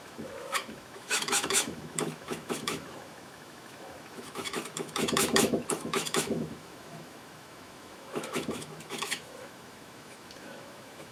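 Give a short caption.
Painting knife scraping and spreading thick oil paint on a 2 mm MDF panel and on the palette, in several short bursts of scraping strokes.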